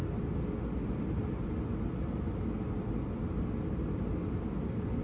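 Cabin noise of an Airbus A320 airliner descending to land: a steady rumble of the engines and rushing air, heard from a window seat over the wing.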